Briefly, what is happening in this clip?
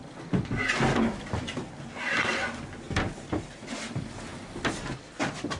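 A metal 35 mm film reel and projector gear being handled: a string of clicks, knocks and metallic rattles.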